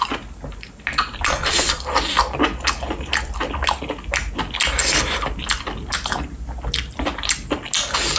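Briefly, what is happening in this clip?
A person chewing saucy cooked enoki and oyster mushrooms, with many quick, irregular wet mouth clicks and smacks.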